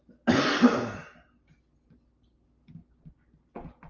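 A man coughs and clears his throat once, loudly, for about a second. A few faint clicks follow near the end as a plastic spatula stirs rice in a frying pan.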